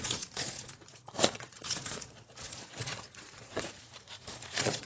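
Trading-card pack wrappers crinkling and tearing as packs of baseball cards are ripped open and handled, in a run of irregular crackles.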